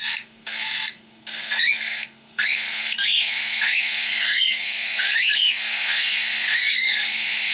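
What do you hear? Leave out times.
Cockatiel chicks making their rasping, hissing food-begging calls.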